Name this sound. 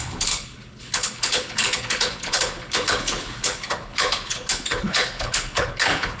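ratchet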